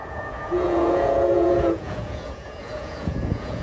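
Amtrak Acela high-speed electric trainset blowing its horn in one chord blast of about a second, then rushing past close by with wheel and track rumble and clacking.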